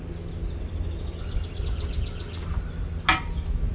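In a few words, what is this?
brake rotor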